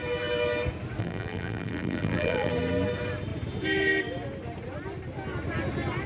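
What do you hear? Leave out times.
Vehicle horns honking.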